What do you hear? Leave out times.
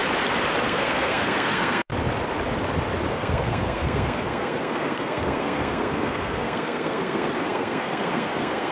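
Small mountain stream rushing over rocks, a steady water noise.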